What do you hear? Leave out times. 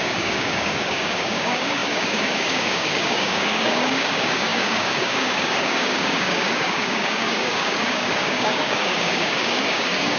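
Floodwater rushing steadily, a constant wash of flowing water.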